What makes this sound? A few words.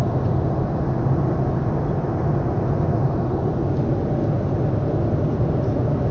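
airplane cabin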